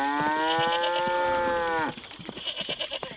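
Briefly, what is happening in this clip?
A cow mooing.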